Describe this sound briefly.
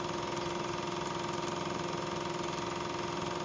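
Loud steady hum and hiss with two constant tones, unchanging throughout. It is an audio-track fault on a transfer of silent 8mm film, not the sound of the trains shown.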